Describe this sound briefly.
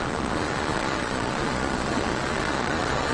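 Wind rushing over the onboard camera's microphone on an FPV model aircraft in flight. A faint, steady hum from its motor and propeller runs through the noise.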